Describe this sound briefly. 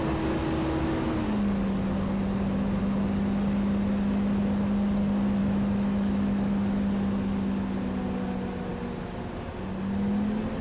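Cooling fan of a Volvo B9TL double-decker bus with East Lancs Olympus body, heard from the passenger saloon: a loud steady whine.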